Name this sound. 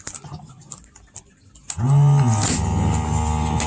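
eye massager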